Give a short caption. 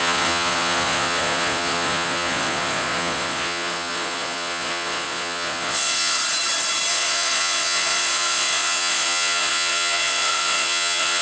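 Mebor horizontal band sawmill running and cutting a squared timber beam: a steady hiss with several steady high whining tones.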